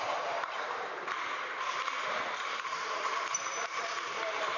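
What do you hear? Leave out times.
Table tennis balls ticking off tables and sandpaper bats, many short sharp hits from several tables at once, over a steady hubbub of voices that echoes around a large sports hall.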